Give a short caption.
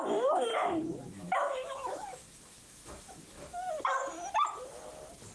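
Several 73-day-old golden retriever puppies whining and yipping at once, high, wavering cries that overlap.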